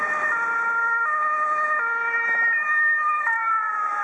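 German two-tone sirens of fire brigade vehicles on an emergency run: several sirens overlapping out of step, each switching between a high and a low tone about every three-quarters of a second. Near the end the tones slide lower, over a background of traffic noise.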